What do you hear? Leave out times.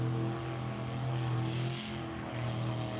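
Mud bog race truck's engine revving hard.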